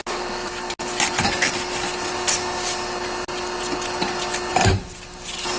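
Metal parts of a small engine being handled and worked on a workbench: faint clicks and ticks over a steady hum, with one sharp knock about four and a half seconds in.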